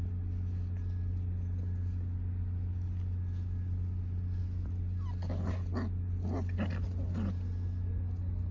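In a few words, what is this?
puppy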